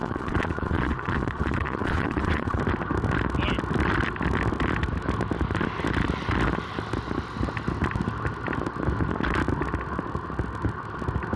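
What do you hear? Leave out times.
Wind and road noise on the microphone of a camera riding on a road bike.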